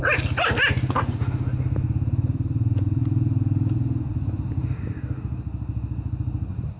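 A puppy yaps about four times in quick succession about half a second in, over a steady low pulsing rumble that stops abruptly near the end.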